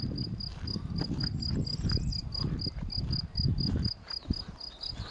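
An insect chirping steadily in short high pulses, about four a second, over low rustling thuds that fade near the end.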